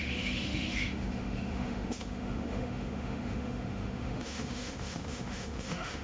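Glass protective-film laminating machine running with a steady hum while its edge-cutting head trims film along a glass pane. There is a short hiss at the start, a single click about one and a half seconds in, and a rapid run of short hissing strokes in the second half.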